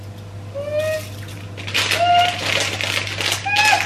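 Clear plastic bag rustling and crinkling as pom poms are shaken out of it, with three brief high-pitched squeaks about a second apart.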